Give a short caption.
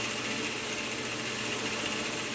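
Bandsaw running steadily, its blade cutting through small blocks of pine.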